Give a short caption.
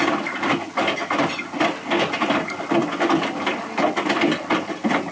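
Hotpoint NSWM 843C front-loading washing machine washing a full load: the drum turns the wet clothes, which slosh and drop inside it with a steady, irregular patter.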